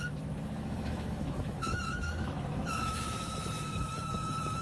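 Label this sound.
truck engine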